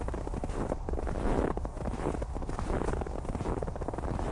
berlin, tempelhofer feld: grasland - the city, the country & me: grassland
cold and windy afternoon (-10 degrees celsius), snow walk, steps in the snow
the city, the country & me: december 4, 2010
4 December, 15:27